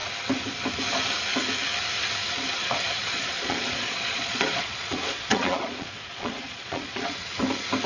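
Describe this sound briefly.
Minced chicken with onion and garlic sizzling in a nonstick frying pan while a spatula stirs and scrapes it, with many irregular knocks against the pan.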